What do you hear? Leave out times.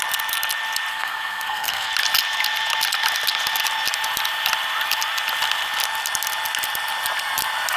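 Plastic grille clips and the lower grille of a Ford Mustang's front bumper being worked free by hand and screwdriver: irregular small clicks, snaps and taps of plastic, over a faint steady high hum.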